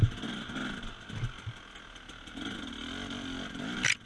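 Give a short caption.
Husaberg TE300 two-stroke enduro engine running at low speed, its note rising and falling with the throttle, with knocks and clatter from the bike over rough ground.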